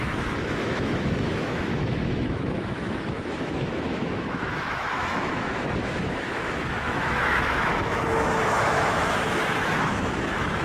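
Twin-engine Boeing 737 jet airliner on final approach, a steady jet engine noise mixed with wind buffeting the microphone.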